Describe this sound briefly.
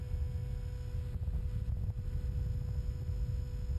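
Airflow buffeting the microphone of a camera mounted on a Skywalker 1900 model plane in flight, a heavy low rumble.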